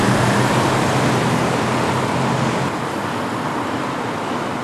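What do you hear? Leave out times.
City street traffic: vehicle engines and tyre noise over a steady road hiss. The engine notes rise and fall as vehicles pass, and there are a few faint clicks.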